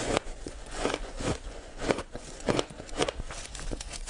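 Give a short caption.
Powder-coated block ice being bitten and chewed.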